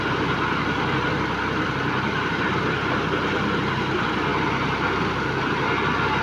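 Engine of a sand-piling rig running steadily, a constant drone with no strikes or changes.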